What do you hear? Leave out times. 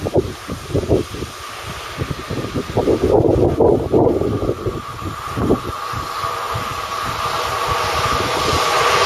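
Freight train of tank wagons hauled by an SNCF BB 26000-class electric locomotive passing close by: the noise builds as it approaches.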